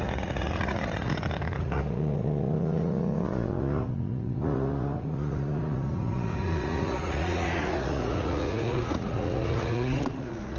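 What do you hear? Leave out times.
MBK Booster scooter's two-stroke engine under way, its pitch rising and falling as the throttle is opened and eased several times.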